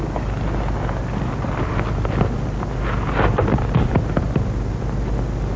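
Steady low hum and hiss of an old film soundtrack. About three seconds in comes a short run of sharp clicks or taps.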